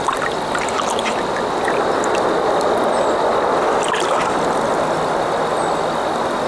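Wooden canoe paddle strokes in calm water: a soft swish and gurgle of the blade drawn through the water, swelling and easing with the stroke. A few light clicks of dripping or the paddle touching the hull in the first second and a half, and a small splash about four seconds in.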